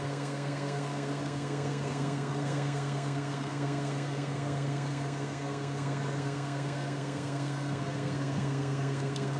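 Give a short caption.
Steady low electric hum, as of a fan or small motor.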